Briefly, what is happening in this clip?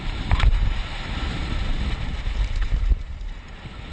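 Wind buffeting a helmet-mounted action camera on a fast downhill mountain-bike run, with tyres rumbling over a dirt trail. A few sharp knocks from the bike hitting bumps.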